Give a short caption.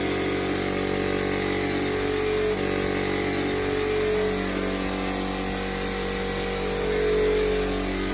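Air compressor for a drywall texture hopper gun running with a loud, steady drone that swells slightly now and then.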